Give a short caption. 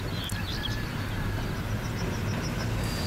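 Distant PKP EN57 electric multiple unit approaching: a low rumble that slowly grows louder.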